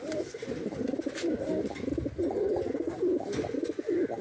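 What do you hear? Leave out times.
Lahore pigeons cooing over and over, low rolling coos one after another.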